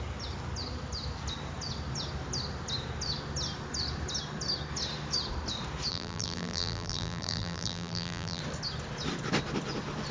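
A small songbird calling a long, regular run of short, high, falling notes, about three a second, over the faint low hum of honeybees at an open hive. A few light knocks come near the end.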